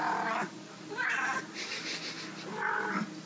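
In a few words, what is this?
kitten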